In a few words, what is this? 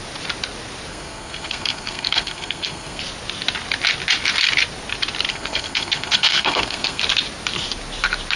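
plastic puzzle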